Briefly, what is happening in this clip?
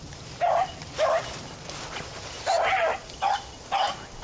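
Beagles baying as they run a rabbit's track.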